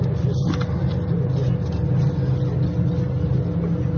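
Steady low hum of a running motor, holding one even pitch throughout with no starts, stops or knocks.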